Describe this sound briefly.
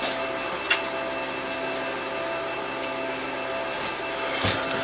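Steady electrical hum.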